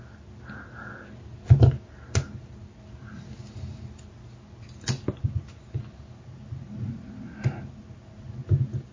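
Small metal hand tools, pliers and a wire crimper, clicking and snapping as they squeeze a small gold bullet connector on a wire. The clicks are short and irregular, with louder ones about one and a half seconds in, around four and a half seconds in and near the end.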